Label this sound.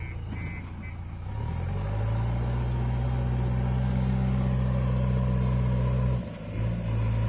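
backhoe loader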